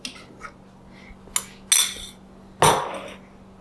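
A small ceramic bowl clinking a few times against a stainless-steel food-processor bowl as roasted squash and garlic are tipped in. The loudest clink comes about two seconds in, and a knock with a short ring near three seconds in sounds like the dish being set down on the counter.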